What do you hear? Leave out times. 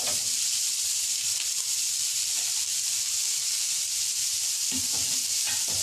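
Chopped onions sizzling in hot mustard oil in a nonstick kadhai on a low flame, while a wooden spatula scrapes and stirs them in repeated strokes.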